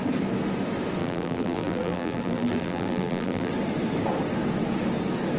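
Passenger coaches of an electric-hauled express train rolling slowly out of a station: a steady rumble, with a sharp clack of wheels over rail joints three times.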